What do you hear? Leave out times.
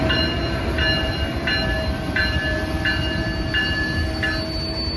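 Amtrak train hauled by an ACS-64 electric locomotive rolling in alongside the platform, with a steady deep rumble from wheels and motors and slowly falling tones as it slows.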